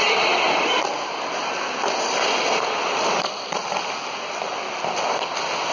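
Quad roller skate wheels rolling on a rink floor, a steady rumble with scattered sharp clacks from the skates striking and landing.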